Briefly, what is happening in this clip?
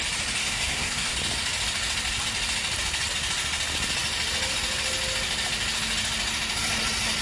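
Brass steam-locomotive cylinder block running on compressed air, with a steady hiss of exhausting air over low mechanical running noise.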